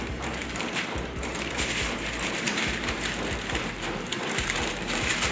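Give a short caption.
Aluminium foil crinkling and rustling as it is peeled off a metal baking pan, in irregular crackles.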